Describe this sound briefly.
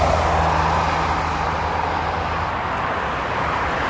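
Lorries and cars passing on a dual carriageway.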